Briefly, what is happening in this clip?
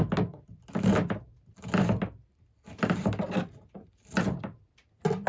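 Plastic spice pouch being handled and shaken over a cast iron Dutch oven.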